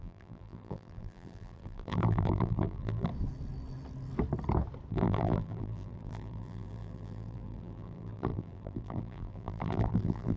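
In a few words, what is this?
fishing reel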